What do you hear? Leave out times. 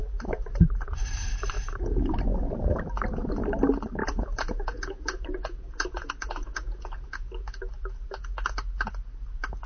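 Water heard from underwater: a steady low gurgling rumble.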